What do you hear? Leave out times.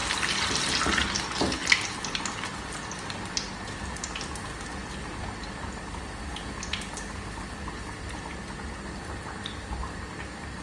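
Keerai vadai (urad dal and spinach batter) deep-frying in a kadai of hot oil.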